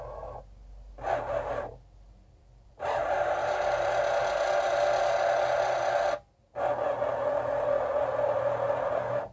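Excalibur Phantom Force self-moving chess board's under-board magnet carriage motors whirring as it slides pieces across the board. The whir runs in several stretches that stop and start, with a short burst about one and a half seconds in and a longer run from about three seconds in. It cuts out briefly and then runs again until near the end.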